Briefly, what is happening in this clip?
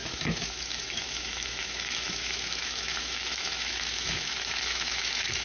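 Whole raw shrimp frying in garlic butter in a frying pan.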